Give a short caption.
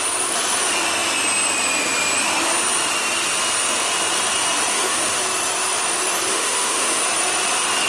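A high-speed power tool running continuously with a steady rushing noise and a high whine that drifts slightly up and down in pitch as the load changes.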